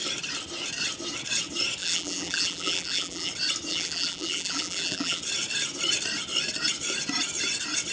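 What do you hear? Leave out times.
Steel kitchen knife blade stroked back and forth on a water-soaked whetstone: a steady run of rapid gritty scraping strokes.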